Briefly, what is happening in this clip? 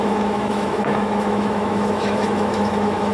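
Steel clamps and a small vise clinking and knocking against a steel welding table and workpiece as they are repositioned by hand: a handful of sharp metal clanks.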